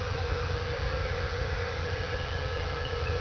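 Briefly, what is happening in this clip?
Steady low electrical mains hum with a faint hiss, unchanging throughout.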